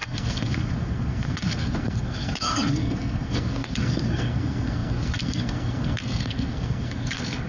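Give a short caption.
Indoor stadium broadcast ambience.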